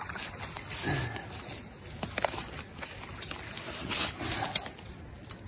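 Wet trapped beaver kit and its trap chain being hauled out of the water onto dry leaves: irregular rustling and scraping of the leaves, with a few sharp metallic clicks from the chain.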